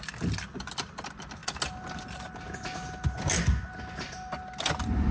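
Clicks and rattles of keys and the ignition being worked, with a faint steady whine from about one and a half seconds in. About four and a half seconds in, the 2003 Mustang SVT Cobra's supercharged 4.6-litre V8 is started cold and the sound turns to a louder low engine note.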